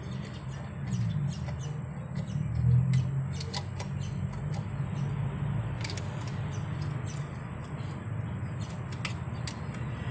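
Socket wrench on a long extension turning bolts on an open cylinder head: scattered light metallic clicks over a steady low rumble.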